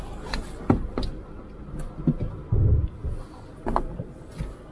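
Cab noise of a Force Gurkha 4x4 crawling over rough off-road ground: scattered knocks and rattles from the body, with a low rumble that swells about three seconds in and again at the end.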